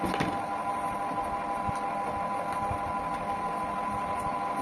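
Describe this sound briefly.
Steady electrical hum made of several even tones, with a handful of faint, sharp clicks scattered through it from a knife peeling a mango.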